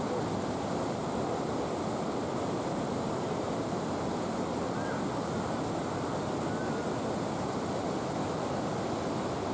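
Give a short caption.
Rushing water of the Düden River's rapids and the Upper Düden Waterfall: a steady, unbroken roar of water.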